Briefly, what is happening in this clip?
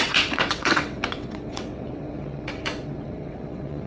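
Small plastic packet crinkling and clicking in the fingers as it is opened and a metal clasp is taken out.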